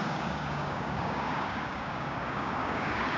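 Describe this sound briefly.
Vehicle running with engine and road noise, swelling and fading.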